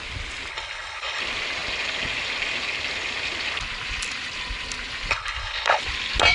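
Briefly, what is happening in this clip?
A knife chopping garlic on a board: a few heavy chopping knocks.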